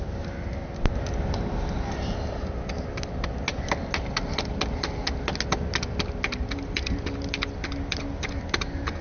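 Roti dough being patted flat between the palms by hand, a steady run of light slaps about four a second starting about three seconds in. A single sharp knock about a second in.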